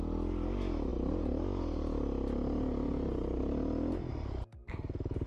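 Dirt bike engine running under a rider, its pitch rising and falling as the throttle is worked. Near the end the sound cuts out abruptly for a split second, then the engine is heard again.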